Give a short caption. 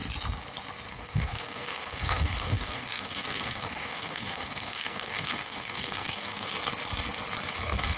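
Stick welding arc from an E6013 electrode laying a bead that joins rebar to a steel plate.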